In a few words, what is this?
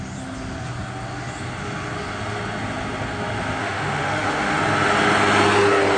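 scooter engine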